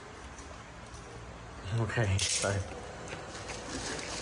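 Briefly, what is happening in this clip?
A plastic bag crinkling and rustling as bunches of rambutan are set down on it and handled, with a few sharp clicks.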